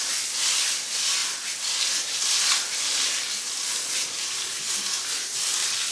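Fingers sliding conditioner through a section of wet, tightly coiled hair, making a soft, uneven wet rubbing hiss as the hair is worked slippery for detangling.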